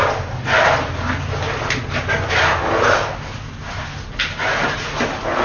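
Irregular scraping and rustling from workers placing wet concrete by hand into rebar formwork, the scrapes coming every second or so over a low hum that fades out about one and a half seconds in.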